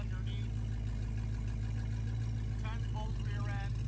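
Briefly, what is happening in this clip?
1967 Chevrolet Camaro's 350 cubic-inch V8 idling steadily through its dual exhaust, heard close to the mufflers under the back of the car.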